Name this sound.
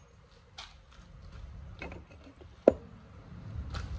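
hammer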